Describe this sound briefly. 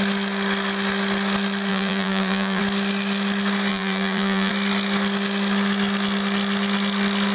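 Electric mouse (orbital detail) sander running at a steady speed: a constant motor hum over the hiss of its sanding pad on balsa wood.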